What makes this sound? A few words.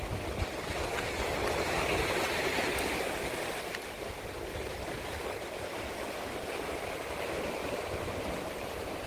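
sea waves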